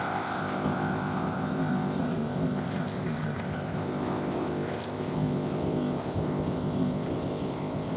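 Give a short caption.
KAI Commuter electric trains passing close by at speed, with a loud rumble and wheels clattering on the rails.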